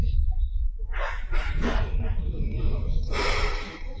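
A woman's breathy sighs, two of them, one about a second in and a shorter one near the end, over a steady low background rumble.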